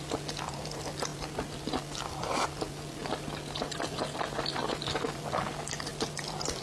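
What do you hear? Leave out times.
Close-miked chewing and biting of mala xiang guo and rice.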